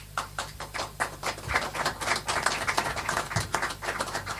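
Audience applauding, a few scattered claps at first that fill in to steady clapping after about a second and a half.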